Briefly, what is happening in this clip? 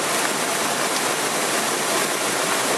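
Loud, steady rushing noise of wind buffeting the microphone, with no clear engine note.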